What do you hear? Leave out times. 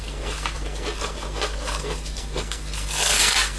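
Crunching of ice blocks coated in dry powder, bitten and chewed close to the microphone, bite after bite in irregular bursts.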